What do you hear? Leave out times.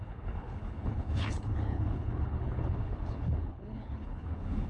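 Camera handling noise: a steady low rumble with rustling and a few light knocks as the hand-held camera is moved about.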